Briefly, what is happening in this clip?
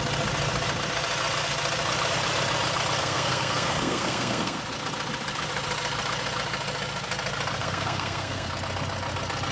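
Saab 9-3's four-cylinder ecopower engine idling steadily.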